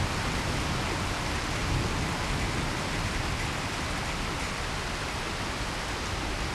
Soundscapes > Urban
250614 003840 FR Suburban thunderstorm fading away
Suburban thunderstorm fading away. I made this recording from my balcony, located in Nanterre (suburbs of Paris, France), during a hot evening of June. First, one can hear heavy rain with thunder-strikes, and some vehicles passing by in the wet street. Then, the rain becomes progressively lighter, and the thunderstorm fades away gradually. Recorded in June 2025 with a Zoom H5studio (built-in XY microphones). Fade in/out applied in Audacity.